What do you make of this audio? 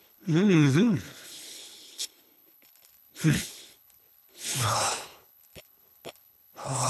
AS012949 admiration
voice of user AS012949
admiration, respect, wordless, esteem, human, favor, male, vocal, man, regard, voice